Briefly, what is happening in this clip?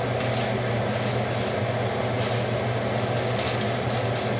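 Kitchen tap running steadily.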